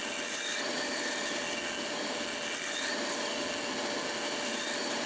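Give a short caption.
Wood lathe running with a thin steady whine while a scraper cuts inside a spinning dry spalted maple vessel.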